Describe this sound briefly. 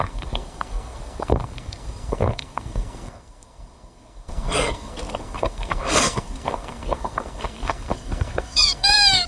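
Close-up eating sounds of cold naengmyeon noodles: slurping and chewing, with sharp clicks of chopsticks against a porcelain bowl.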